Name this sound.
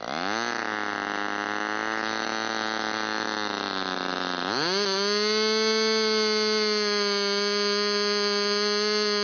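model engine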